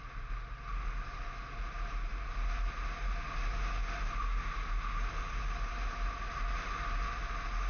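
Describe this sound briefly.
Wind buffeting a motorcycle-mounted camera at highway speed, a heavy steady rumble with the hiss of rushing air and road noise, over a steady high whine.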